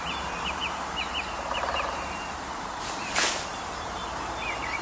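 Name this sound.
woodpecker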